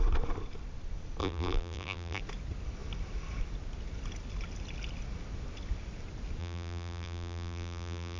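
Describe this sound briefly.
Close knocks and clatter of scuba gear being handled.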